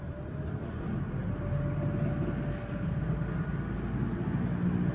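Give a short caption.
Bus engine and drivetrain running while the bus drives, heard from inside the cabin.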